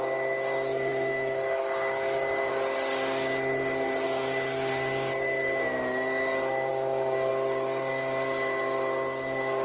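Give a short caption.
Leaf blower running steadily at high speed, blowing dirt and litter off bare ground.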